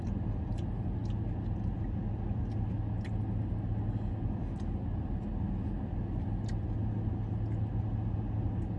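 Steady low hum of a car idling, heard inside the cabin. A few faint clicks of a fork against food and chewing are heard over it.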